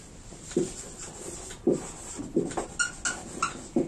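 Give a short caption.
Marker pen writing on a whiteboard: a steady run of short scratching strokes, with a few brief high squeaks scattered through.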